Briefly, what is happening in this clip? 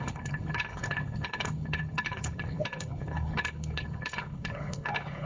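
Glass marbles dropped one after another onto a carved wooden zigzag track, rolling down the wood and clacking against the marbles already queued at the bottom.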